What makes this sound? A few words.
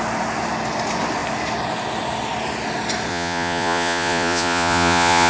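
SUV engine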